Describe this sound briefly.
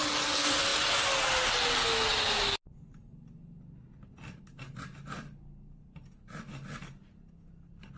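A power tool runs loudly and steadily on teak wood, its motor pitch wavering.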